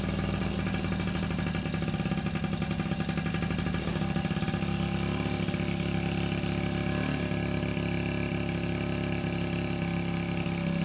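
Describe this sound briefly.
Yamaha Chappy LB50's 49 cc two-stroke single-cylinder engine running at idle, warming up after a cold start.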